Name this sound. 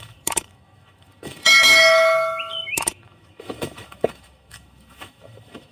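metal clang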